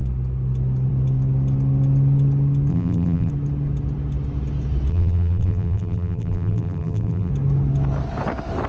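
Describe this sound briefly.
Car engine running while driving, heard from the car.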